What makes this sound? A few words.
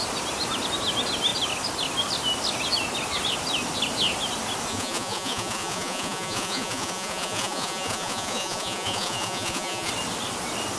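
bird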